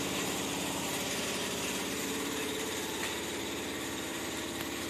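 Honda CG125's single-cylinder four-stroke engine idling steadily.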